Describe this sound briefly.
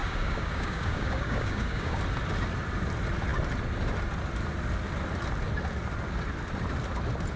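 Off-road jeep driving along a rough dirt track, its engine and tyre noise mixed with heavy wind buffeting the microphone through the open side.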